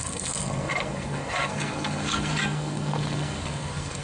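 Aluminium USGI mess kit lid clinking lightly against its pan a few times as it is lifted off, over a steady low hum.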